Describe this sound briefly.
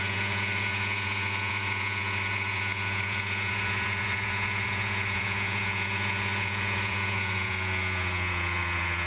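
Simonini two-stroke paramotor engine running steadily behind the pilot.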